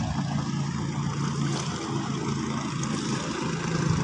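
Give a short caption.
A small motorboat's engine passing by.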